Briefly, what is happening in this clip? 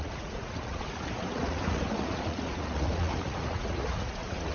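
Steady rush of water past the hulls of a Hobie Tiger F18 sailing catamaran under way.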